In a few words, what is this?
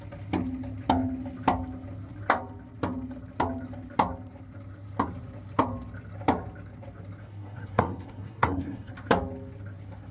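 hammer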